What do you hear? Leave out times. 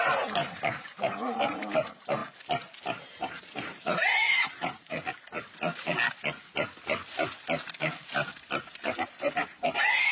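A pig squealing and grunting in rapid, rhythmic pulses while dogs bite and hold it: the distress cries of an animal under attack.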